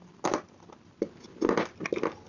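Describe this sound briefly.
Close-up crunching as hard chunks of grey edible clay are bitten and chewed: an irregular series of sharp crunches with short pauses between.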